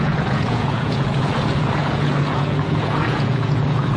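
A steady low hum that sets in at the start, over a wash of wind noise on the microphone.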